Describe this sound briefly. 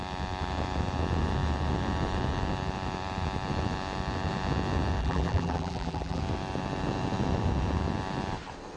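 Zeda PK80 two-stroke motorized-bicycle kit engine (80cc/66cc) at full throttle.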